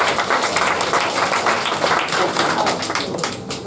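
Audience applauding: many hands clapping densely, thinning out near the end.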